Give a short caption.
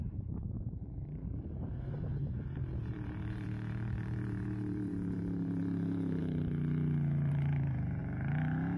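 Ford AU Falcon wagon's V8 engine revving hard and repeatedly, its pitch rising and falling again and again as the wheels spin through snow and mud.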